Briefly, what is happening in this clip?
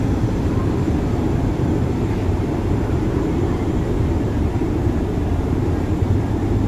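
Steady rumble and hiss inside a Vande Bharat Express chair-car coach.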